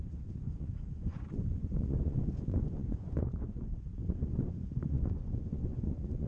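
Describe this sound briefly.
Wind buffeting a GoPro's microphone, heavy and rumbling throughout, with the hoofbeats of a horse being ridden along a grassy track.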